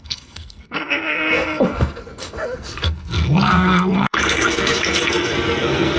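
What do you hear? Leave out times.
A kitchen tap running a thin stream of water into a steel sink.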